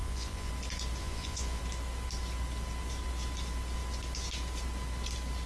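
Plastic candy wrapper crinkling and crackling in irregular bursts as fingers pick at it, struggling to tear it open, over a steady low electrical hum.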